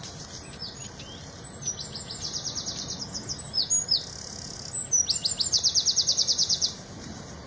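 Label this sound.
songbird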